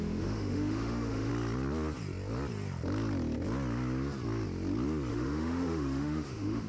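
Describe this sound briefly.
Motorcycle engine running hard, its pitch rising and falling over and over as the throttle is opened and closed.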